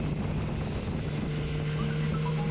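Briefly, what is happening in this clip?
Motorcycle engine running at steady revs while riding, with a constant rush of wind and road noise.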